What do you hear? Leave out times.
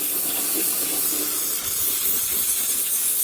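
Water jet from a Simpson 3000 PSI gas pressure washer spraying on a rusty steel truck frame, making a steady, loud hiss. This is plain water with no sand yet, on a first pass to blast off dirt and loose debris.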